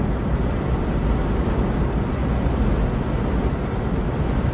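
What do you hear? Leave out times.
Steady road noise of a vehicle driving at speed on a paved highway, heard from inside the cabin: an even rumble of tyres and wind, heaviest at the low end.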